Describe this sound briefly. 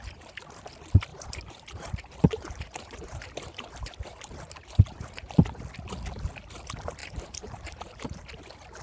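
Kayak paddling on calm water: the paddle blades dip and pull with water trickling and dripping off them. Irregular sharp clicks and knocks come through now and then, a few much louder than the rest.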